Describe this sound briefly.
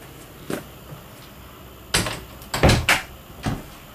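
A series of knocks and clunks: a couple of light ones.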